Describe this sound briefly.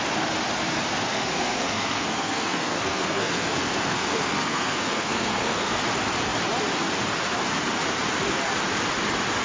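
Waterfall cascading over rocks close by: a loud, steady rush of water with no break.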